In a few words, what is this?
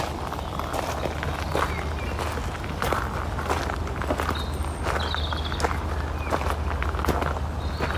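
footsteps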